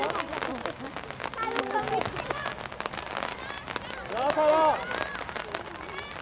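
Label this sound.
voices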